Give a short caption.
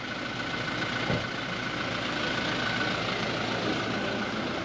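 Toyota Innova idling.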